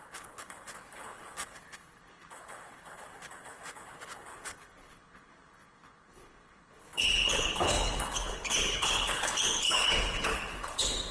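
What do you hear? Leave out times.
Table tennis ball bouncing and clicking several times during serve preparation.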